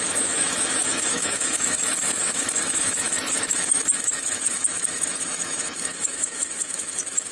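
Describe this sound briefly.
Metal lathe turning with a twist drill in the tailstock, cutting through the bore of a steel change gear: a steady machining noise.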